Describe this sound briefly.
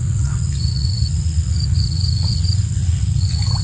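Hands groping in shallow muddy water.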